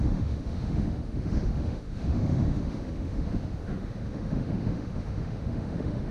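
Wind buffeting the microphone of a camera on a moving dog sled, a loud, uneven rumble, mixed with the runners sliding over packed snow.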